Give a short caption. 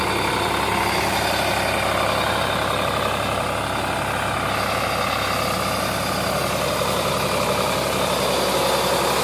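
Sonalika DI 45 RX tractor's diesel engine running steadily.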